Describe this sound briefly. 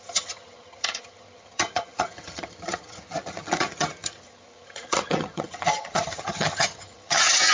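Hands taking the steel sheet-metal cover off a small bench power supply: scattered metal clicks and clinks.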